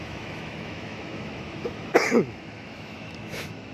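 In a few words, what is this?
cough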